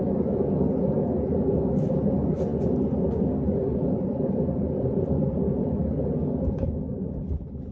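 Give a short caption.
Canvas spinner turning under a poured acrylic painting.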